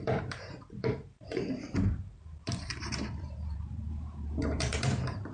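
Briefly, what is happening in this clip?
Plastic Lego pieces clicking and tapping as they are handled, pressed onto the model car and set down on a wooden table: irregular small clicks.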